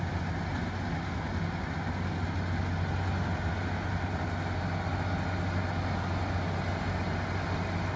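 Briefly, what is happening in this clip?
Claas Lexion 8900 combine harvester working under load in barley: a steady, loud drone of the engine together with the threshing drum and straw chopper, with no change in pace.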